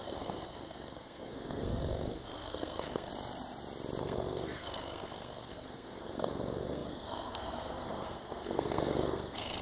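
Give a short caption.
Domestic cat purring, close up.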